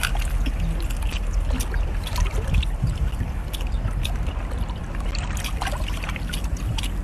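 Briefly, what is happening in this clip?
Wind rumbling on the microphone, over wet chewing and slurping with small cracks and clicks as lobster shell and meat are pulled apart by hand and mouth.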